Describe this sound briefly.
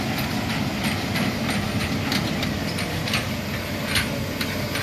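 Hitachi Zaxis 210F amphibious excavator travelling on its pontoon tracks: the diesel engine runs steadily under a continuous clanking of the steel track links.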